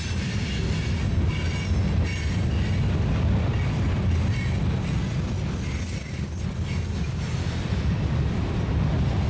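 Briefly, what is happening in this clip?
A long freight train's cars rolling past: a steady rumble of steel wheels on the rails, with high-pitched wheel squeal that comes and goes.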